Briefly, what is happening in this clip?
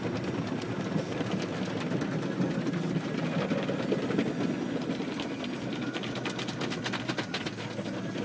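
Automatic car wash heard from inside the car.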